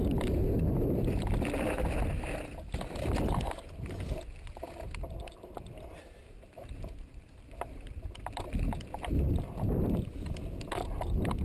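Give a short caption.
Wind buffeting the microphone of a camera riding on a mountain bike, with the clicks and rattles of the bike and its boom camera mount jolting over a dirt trail.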